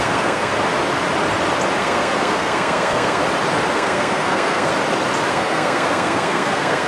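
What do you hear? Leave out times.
Steady, even rushing noise of the outdoors on the river.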